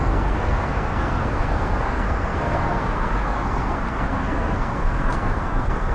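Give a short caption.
Street traffic noise.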